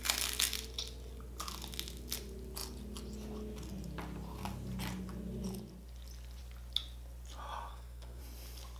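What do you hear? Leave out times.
Close-miked mouth sounds of a man eating crispy fried pork belly (lechon kawali): repeated sharp crunches and chewing.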